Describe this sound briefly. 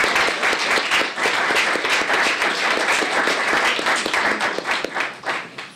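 Audience applauding.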